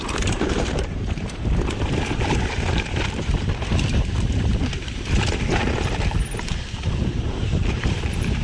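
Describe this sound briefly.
Mountain bike riding down a trail: tyres rumbling and the bike rattling and knocking over rough ground, with wind buffeting the microphone.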